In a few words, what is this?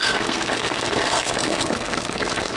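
water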